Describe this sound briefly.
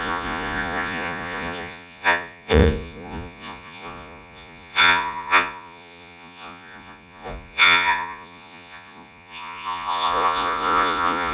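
Tea poured in a long stream from a metal teapot held high into small tea glasses.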